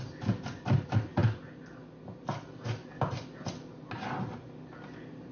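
Kitchen knife chopping garlic cloves on a wooden cutting board: a quick run of knocks, heaviest about a second in, then sparser strokes that stop after about four seconds.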